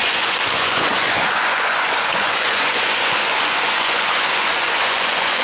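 Shallow stream water running steadily over stones, with a few faint ticks.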